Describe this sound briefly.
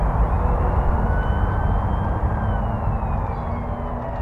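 Steady distant vehicle rumble.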